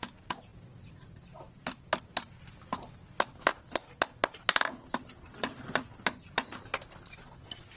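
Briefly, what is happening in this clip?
Hand hammer striking red-hot steel on a small iron stake anvil, forging a hook prong.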